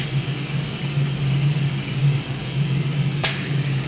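A cardboard board-game spinner being flicked, with a sharp click about three and a half seconds in, over a steady low electrical hum.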